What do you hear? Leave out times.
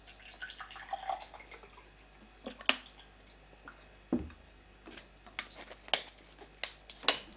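Water poured and dripping from a plastic water bottle into a glass mug.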